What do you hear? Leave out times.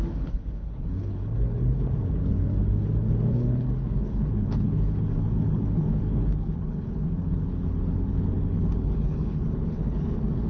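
Car engine and low road rumble heard from inside the cabin, the engine note rising and falling as the car accelerates and changes gear.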